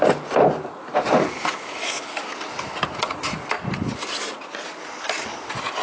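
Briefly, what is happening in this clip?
Plywood strips and a plastic vent grille being handled on a plywood board: irregular knocks, taps and scrapes of wood on wood and plastic as the ply is pressed into the grille and lifted.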